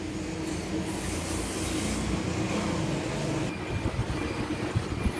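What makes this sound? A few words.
rumble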